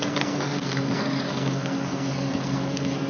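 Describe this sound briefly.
Stick (manual metal arc) welding on a steel pipe joint: the electrode's arc crackles and sizzles steadily, with a steady low hum underneath.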